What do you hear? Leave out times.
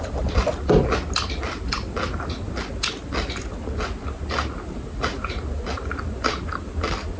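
Close-up crunching and chewing of raw cucumber: repeated crisp bites and wet chewing at an irregular pace.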